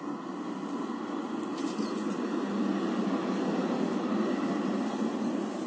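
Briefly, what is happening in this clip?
Vienna tram running into the stop and passing close by, steel wheels rolling on the rails.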